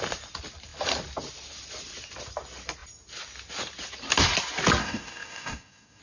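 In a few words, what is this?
footsteps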